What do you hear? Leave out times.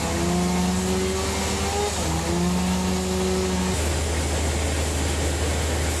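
Band sawmill running as its blade cuts through a large trembesi (rain tree) log.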